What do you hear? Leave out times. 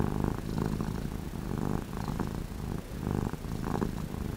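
Domestic cat purring faintly.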